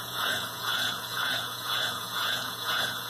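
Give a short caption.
Consul Maré Super 10 kg top-loading washing machine agitating its load.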